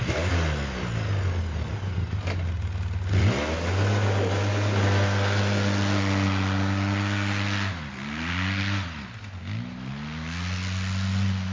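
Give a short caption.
Polaris Sportsman 700 ATV engine revving up and down again and again as the quad spins donuts in snow.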